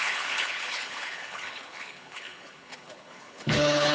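Audience applause dying away over about three seconds. Then, near the end, a school string orchestra comes in suddenly with a loud held chord.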